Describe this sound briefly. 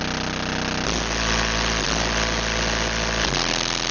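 Car audio system with four 15-inch SSA subwoofers on 7000 W RMS playing at competition level.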